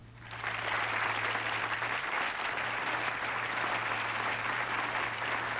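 Studio audience applauding. The applause starts about half a second in, after a brief quiet gap, and holds steady.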